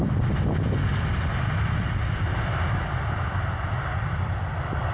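Jet engines of a Boeing 777-300ER (GE90 turbofans) on its landing roll-out: a loud, steady rush that eases off a little toward the end. Wind buffets the microphone in about the first second.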